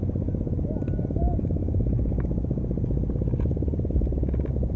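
A small engine running steadily, a low, even rumble.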